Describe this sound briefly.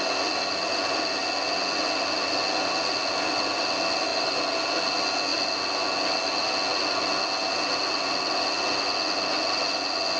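Homemade tool post grinder running steadily with a high whine, its wheel grinding the 60-degree point of a lathe dead center in light passes while the mini lathe spins the center.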